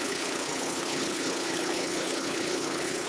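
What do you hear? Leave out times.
John Deere TRS24 snowblower engine being pull-started cold on full choke.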